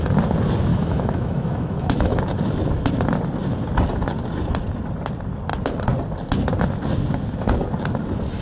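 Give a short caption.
Aerial fireworks shells launching and bursting in quick succession: a dense run of sharp bangs and crackles over a continuous low rumble.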